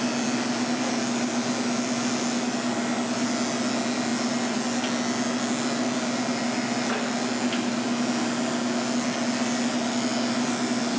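Corded electric dog clippers running with a steady, even hum as they are worked through a schnauzer puppy's matted coat.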